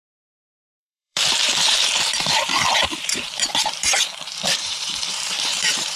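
Metal fork stirring and scraping food in a metal camping pot, with repeated clinks of fork on pot over a steady hiss. It starts about a second in.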